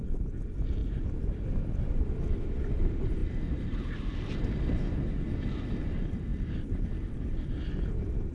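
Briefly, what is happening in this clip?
Wind buffeting the microphone of a selfie-stick action camera on a paraglider in flight: a loud, steady low rumble.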